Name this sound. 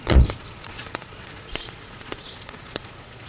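car door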